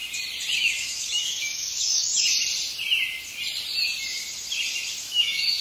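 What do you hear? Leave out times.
Birdsong over a steady insect trill.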